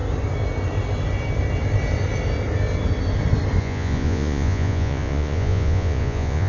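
Small RC plane's motor and propeller droning overhead, the hum coming in more clearly about four seconds in, under a steady low rumble.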